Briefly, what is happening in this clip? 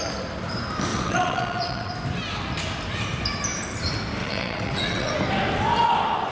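Sounds of a basketball game in a gym hall: the ball bouncing on the wooden court, sneakers squeaking and players' indistinct calls, all with hall reverberation.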